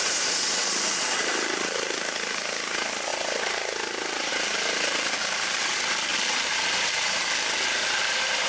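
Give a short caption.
Eurocopter EC135 helicopter's twin turbine engines and rotor running, a steady high turbine whine over rotor noise.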